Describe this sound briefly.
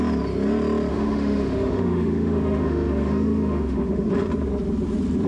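Can-Am Renegade XMR 1000's V-twin engine through an aftermarket megaphone exhaust, running under throttle with the revs rising and falling several times.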